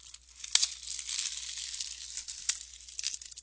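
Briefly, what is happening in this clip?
Plastic shrink-wrap being picked at and peeled off a DVD case: intermittent crinkling and tearing, with a few sharp clicks, over a steady low hum.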